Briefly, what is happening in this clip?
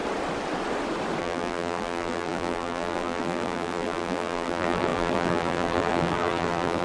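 Alpine mountain stream rushing and splashing over rocks and gravel, a steady rush of water.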